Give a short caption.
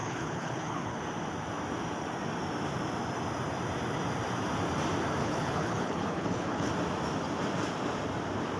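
An express train's coaches rolling into the station alongside the platform: a steady rumble of wheels on rail with occasional clicks.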